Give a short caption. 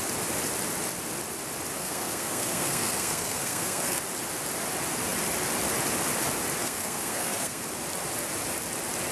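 Artificial rain in an indoor rain-room attraction, a steady downpour of water from ceiling nozzles splashing onto the floor grating, with an even hiss that doesn't let up.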